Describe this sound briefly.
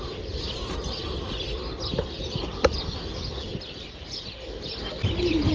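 Birds chirping faintly against a quiet outdoor background, with scattered sharp clicks and knocks of wooden branches being bent and tied into a dome frame.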